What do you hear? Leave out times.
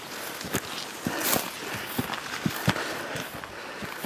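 A person's footsteps while walking.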